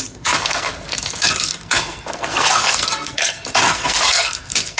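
A shovel blade scraping into and lifting loose rubble of broken shards, the fragments clinking and rattling against one another with each scoop. There are repeated crunching scoops, roughly one a second.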